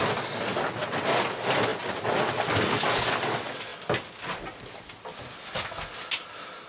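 Dry peeled willow rods rustling and scraping against one another as they are handled and gathered into a bundle, with a few sharp clicks of rod against rod in the second half.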